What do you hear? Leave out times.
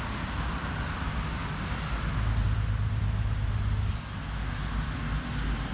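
Steady low rumble of road traffic.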